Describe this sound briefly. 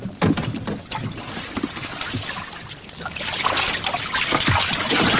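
Water splashing and sloshing as fish are handled in the flooded fish well of a small fishing boat, with scattered knocks against the boat.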